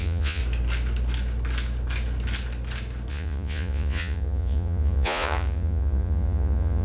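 Hand pepper mill being twisted over food, its grinding crackling in quick strokes about two to three a second, then one louder brief scrape about five seconds in, over a steady low hum.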